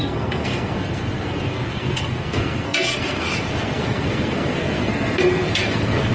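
Steady street traffic noise, with a few short clinks and scrapes of a ladle against a large aluminium biryani pot and a foil takeaway container.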